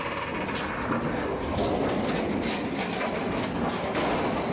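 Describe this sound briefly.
A heavy truck engine running steadily.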